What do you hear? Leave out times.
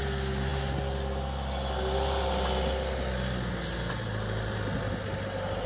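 2007 Bobcat A300 skid steer's diesel engine running as the machine drives and turns on grass.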